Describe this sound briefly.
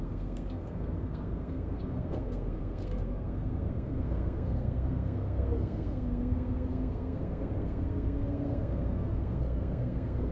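Volvo B12BLE city bus under way, heard inside from the driver's side: the DH12E twelve-litre six-cylinder diesel runs under a steady rumble of road noise.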